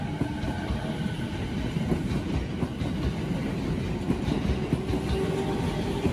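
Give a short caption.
JR East E217-series electric train pulling out along the platform and gathering speed.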